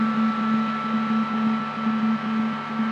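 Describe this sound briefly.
Experimental film soundtrack: a loud, unchanging drone with a held low hum and a higher held whine over dense rough noise. The low hum flutters slightly.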